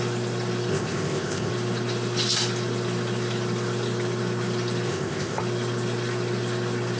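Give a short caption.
Saltwater aquarium pump and water flow.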